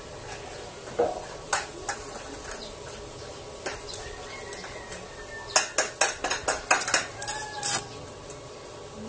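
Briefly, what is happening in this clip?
Small clicks and taps of metal parts being handled.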